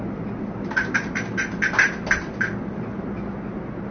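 A handheld beaded baby rattle being shaken: a quick run of about eight bright rattling clicks over a second and a half, starting about a second in, over a low steady background.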